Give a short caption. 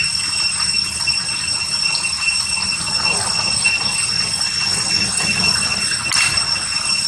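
Steady, high-pitched insect drone, one unbroken tone.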